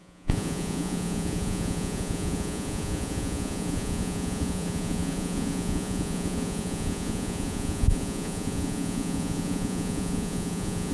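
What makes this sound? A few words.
tape hiss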